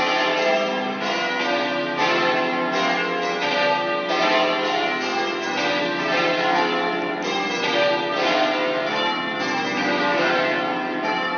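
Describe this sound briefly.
Full peal of a seven-bell concert in C: the three largest bronze bells swung in the Treviso style in synchrony and the four smaller ones swinging freely, all electrically driven. Many strokes overlap without pause into one continuous ringing.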